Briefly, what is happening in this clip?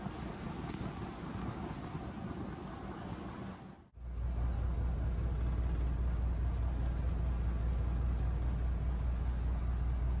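Ship's diesel engine running steadily aboard a ferry, mixed with wind and sea noise.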